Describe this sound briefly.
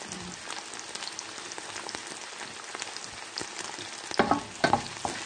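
Sliced onions sizzling in hot cooking oil in a frying pan.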